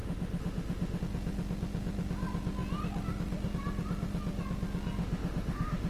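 A steady low electrical buzz with a fast, even pulse runs under the whole recording, typical of an old camcorder soundtrack. Faint high, short calls come and go over it, like a small child's voice.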